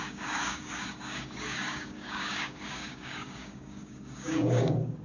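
A whiteboard eraser rubbing back and forth across a whiteboard, wiping the writing off in a quick run of scrubbing strokes. A brief, louder low sound comes about four and a half seconds in.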